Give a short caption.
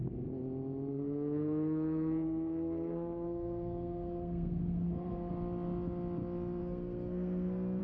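Yamaha MT-09 SP's 847 cc inline-three engine through an Akrapovic Carbon Racing exhaust, heard from the moving bike.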